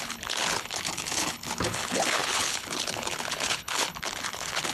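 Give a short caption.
Small plastic bags of diamond painting resin drills crinkling as they are picked up and handled.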